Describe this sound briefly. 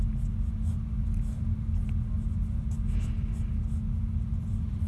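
Pencil scratching on sketchbook paper in short, intermittent sketching strokes over a steady low hum.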